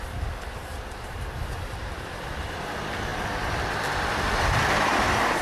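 Street ambience with a car passing close by: its tyre and engine noise swells to a peak about four and a half seconds in and then fades. A low rumble runs underneath.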